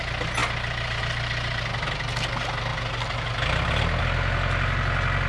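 Farm tractor engine running steadily, then rising in revs and load about three and a half seconds in as its front loader works.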